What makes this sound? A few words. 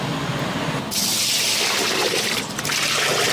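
pouring water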